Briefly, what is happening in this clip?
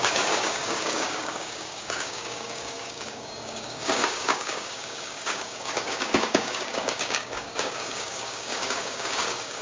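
Vacuum cleaner running and sucking up dry, crunchy debris from a rug.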